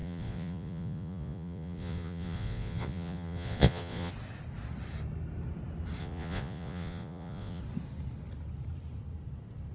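Steady low rumble of vehicles, with one sharp click about three and a half seconds in.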